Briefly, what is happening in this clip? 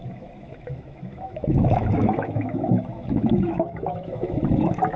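Scuba diving underwater: breathing through a regulator.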